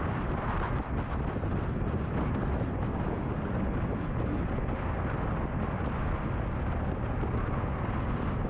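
Motorcycle cruising steadily at road speed: a constant low rumble of wind buffeting the microphone, mixed with engine and road noise.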